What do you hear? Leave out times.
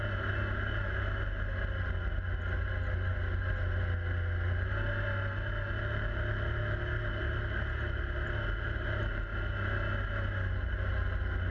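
Yamaha YXZ1000R SS side-by-side's three-cylinder engine running steadily under way, heard from inside the cab, its pitch drifting gently up and down with the throttle.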